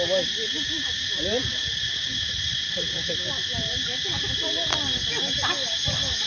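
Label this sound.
insects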